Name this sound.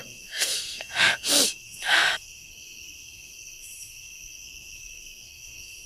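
crying woman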